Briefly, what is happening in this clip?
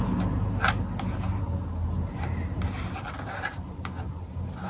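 A spreading tool scraping paste through a plastic stencil onto a paper page: scattered short scrapes and taps.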